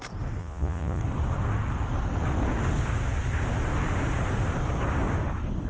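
Loud, steady wind rushing and buffeting the microphone, with a few short knocks right at the start.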